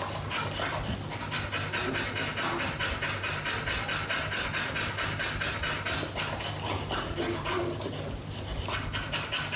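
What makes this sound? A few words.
dog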